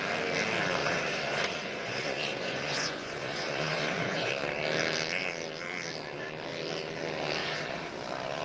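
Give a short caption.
A pack of motocross motorcycles racing round a dirt track. Their many engines overlap, each rising and falling in pitch as the riders rev and shift.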